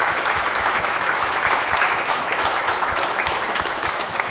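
Audience applauding, a dense patter of many hands clapping that thins slightly toward the end.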